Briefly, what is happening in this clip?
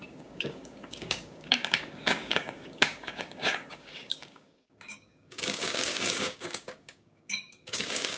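Crunching and cracking of stale toasted bread gone rock hard, bitten and chewed up close in irregular crackly snaps.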